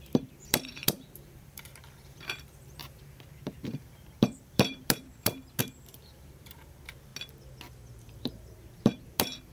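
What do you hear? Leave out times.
Walnuts being cracked with a hand-held stone against a flat stone.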